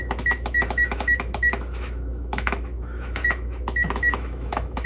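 Electric oven's control panel beeping as its buttons are pressed, short high beeps about three a second with a click at each press. They come in two runs with a pause of about two seconds between, and one more near the end. This is the oven's temperature setting being changed to 400 degrees.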